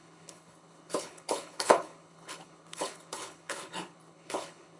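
Kitchen knife chopping garland chrysanthemum (shungiku) greens on a cutting board: about eight sharp taps at an irregular pace.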